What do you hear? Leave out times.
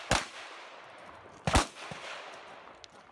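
Rapid pistol shots from a red-dot-sighted Springfield XD(M) competition pistol during a USPSA stage run.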